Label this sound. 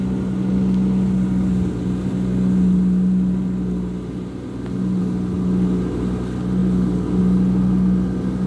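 jet ski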